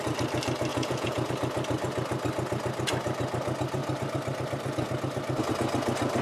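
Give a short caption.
An engine idling steadily with a rapid, even chug, its level stepping up slightly a couple of times.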